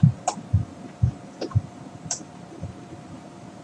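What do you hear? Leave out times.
Computer mouse and desk clicks: scattered single clicks and soft knocks.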